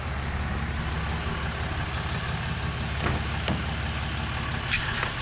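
Truck engine idling steadily, with a few light knocks or clicks about three seconds in and again near the end.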